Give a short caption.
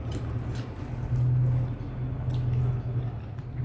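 Eating rice and fish curry by hand: fingers squish and mix the wet rice on a plate, with short clicks and chewing.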